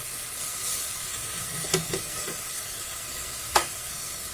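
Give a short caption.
Spinach and chana dal masala frying in an open aluminium pressure cooker: a steady sizzle.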